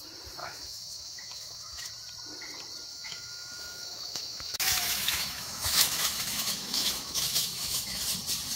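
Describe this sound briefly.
A faint, steady, high-pitched insect chorus, with a few soft rustles and clicks of handling.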